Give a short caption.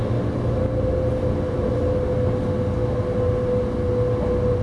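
Tren Urbano metro train running, heard from inside the car: a steady deep rumble of wheels on rail with a thin motor whine that slides slowly lower as the train slows towards a station.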